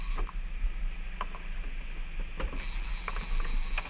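Fishing reel ratcheting with scattered sharp clicks while a hooked fish pulls on the bent rod, over a steady low rumble.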